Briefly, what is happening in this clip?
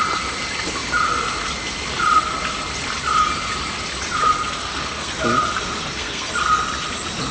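Insects calling in dense vegetation: a steady high-pitched whine.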